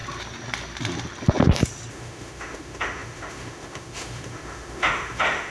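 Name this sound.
spatula stirring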